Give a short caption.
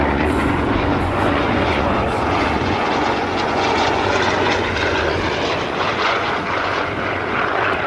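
Piston-engined warbirds flying past.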